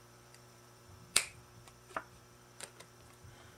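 A single sharp snap about one and a half seconds in, followed by a few softer clicks from a deck of playing cards being handled, as the King of hearts on top of the deck changes to the Two of clubs.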